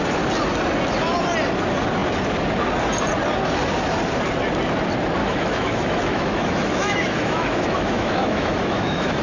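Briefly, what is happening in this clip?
Large crowd of voices shouting together, a dense, loud mass of sound with no clear words.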